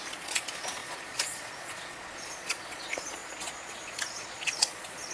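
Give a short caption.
Eating sounds: crisp fried salmon torn apart and chewed, with scattered sharp crunches and mouth clicks, and faint bird chirps behind.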